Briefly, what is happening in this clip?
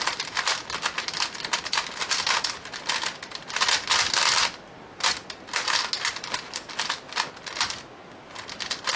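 Megaminx twisty puzzle being turned fast by hand.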